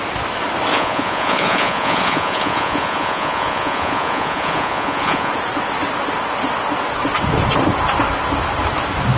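Wooden roof truss being shifted by hand across the timber frame's top beams: a few sharp wood-on-wood knocks and scrapes, with a low rumble of wind on the microphone in the last couple of seconds.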